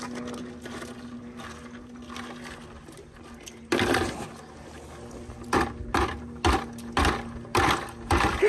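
Birch sap emptied from an ice-coated plastic collection jug into a plastic five-gallon bucket: a short splash about three and a half seconds in, then a run of sharp plastic knocks, about two a second, as the jug is tipped and knocked against the bucket.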